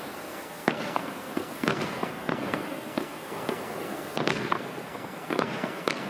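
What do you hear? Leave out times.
Aerial firework shells bursting.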